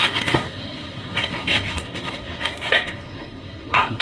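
A knife crunching through crisp, pan-toasted cheese garlic bread on a wooden board, in a series of short crackly crunches. The crunch is the sign of a well-crisped toast base.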